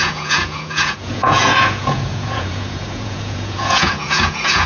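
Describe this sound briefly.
A kitchen knife slicing a carrot into thin strips on a bamboo cutting board.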